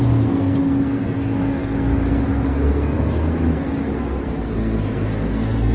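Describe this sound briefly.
City street traffic: a large vehicle's engine running.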